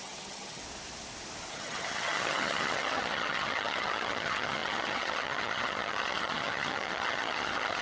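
Rushing river water: white-water rapids and a small cascade pouring over a rock ledge, a steady rush that grows louder about two seconds in.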